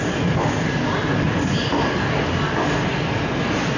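Passenger train rolling slowly out of a station, heard from an open coach door: a steady rumble of wheels on rails broken by a few knocks as the wheels cross rail joints.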